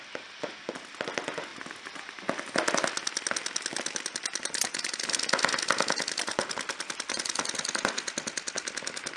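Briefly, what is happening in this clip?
Paintball markers firing.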